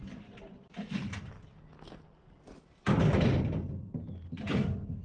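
Lengths of scrap copper pipe thrown onto a metal trailer, landing with a loud clatter about three seconds in and a smaller one about a second and a half later.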